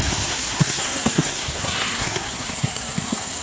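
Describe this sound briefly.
Hoofbeats of a mare cantering on a sand arena: a run of dull thuds.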